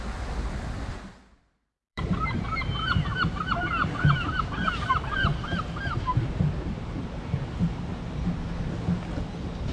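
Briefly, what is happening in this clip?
Water lapping and wind noise on a lake, heard from a small boat.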